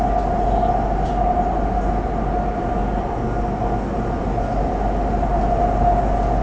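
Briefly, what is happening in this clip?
Interior of a Bangkok Green Line Skytrain car under way: a steady rumble from the train with a constant high whine over it.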